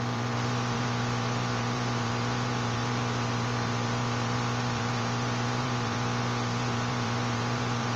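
Low steady electrical mains hum with its overtones and a faint hiss; nothing else is heard.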